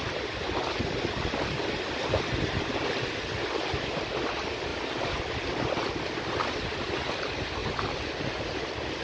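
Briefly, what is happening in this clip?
Surf washing onto a beach, with wind buffeting the microphone.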